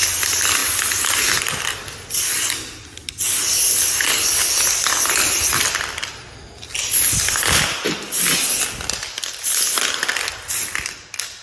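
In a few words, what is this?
spray paint can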